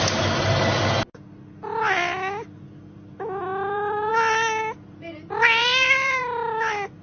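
A toilet flushing, cut off abruptly about a second in. Then a cat gives four long, drawn-out meows that rise and fall in pitch, the second and third lasting about a second and a half each.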